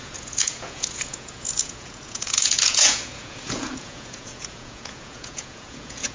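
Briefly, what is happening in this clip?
Small adhesive Velcro (hook-and-loop) pads being handled and pulled apart.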